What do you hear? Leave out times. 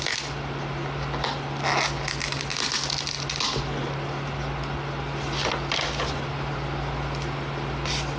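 Scattered light clicks and scrapes of a plastic Starbucks cup, its domed lid and straw being handled, over a steady low hum.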